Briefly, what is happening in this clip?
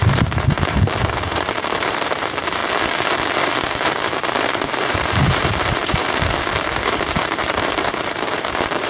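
Heavy rain falling on the river and on the fishing umbrella overhead, a steady dense hiss. There are occasional low thumps.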